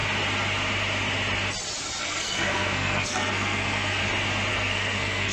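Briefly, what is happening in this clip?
Firewood kindling splitter with a rotating bladed wheel running.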